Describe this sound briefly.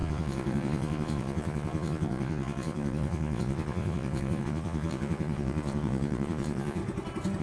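Small fishing boat's engine running steadily as the boat moves along at trolling pace.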